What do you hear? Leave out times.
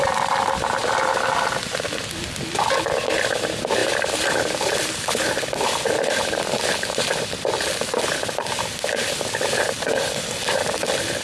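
Meat and vegetables stir-frying in a steel wok over a wood fire: steady sizzling, with a wooden spatula scraping and knocking against the pan over and over.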